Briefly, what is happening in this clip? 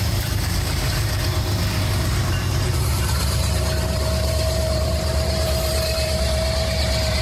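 CSX's GE wide-cab diesel-electric locomotives passing slowly at restricted speed, their engines making a loud, steady low drone.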